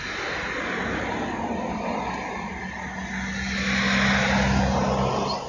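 A motor vehicle going by: a low engine hum with tyre hiss that swells about four seconds in and drops away near the end.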